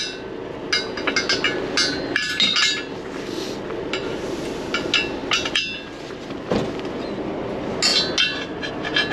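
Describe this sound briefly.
Steel locking pins and tools clinking and knocking against the steel cross-arms of a tow truck's underlift as the pins are fitted and secured, in irregular clusters of metallic clicks and rattles.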